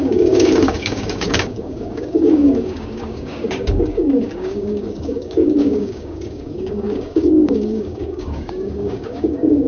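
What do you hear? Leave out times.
A loft full of Madrasi domestic pigeons cooing continuously, many birds overlapping in low rolling coos. A few brief knocks come through now and then.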